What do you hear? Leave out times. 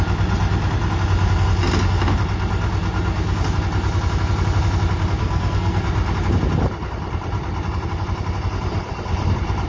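John Deere 310C backhoe loader's diesel engine running steadily while the machine holds itself up on its boom and bucket.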